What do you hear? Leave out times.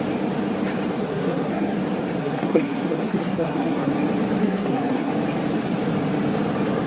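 Samsung front-loading washing machine running, its drum spinning with a steady motor hum.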